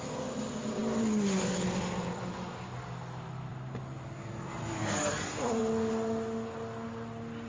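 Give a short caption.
Classic saloon race cars passing at racing speed one after another, about ten in all, each engine note loud as it goes by and dropping in pitch as it passes.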